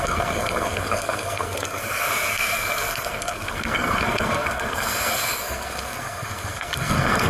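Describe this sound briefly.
Underwater scuba breathing.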